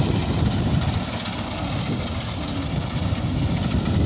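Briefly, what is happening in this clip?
Tractor diesel engine running steadily under load while its front-mounted reaper cuts standing wheat, engine and cutter noise mixed together.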